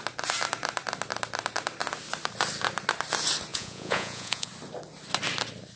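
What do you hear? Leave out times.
Fingernails scratching and tapping quickly on a wooden floor, a dense run of small clicks.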